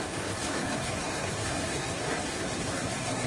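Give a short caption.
Automatic toilet-paper production machinery running steadily, a dense mechanical hum with several steady whining tones.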